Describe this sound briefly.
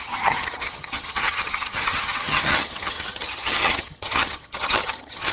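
A cardboard product box being opened by hand and its wrapping crinkled and pulled out, with steady rustling and many small knocks and clicks of handling.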